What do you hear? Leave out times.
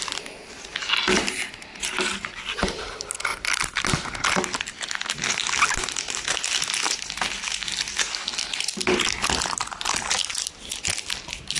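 Plastic shrink-wrap being torn and peeled off a CD jewel case.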